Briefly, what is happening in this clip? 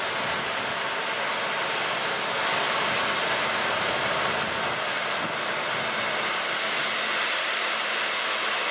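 Combine harvester running steadily at work.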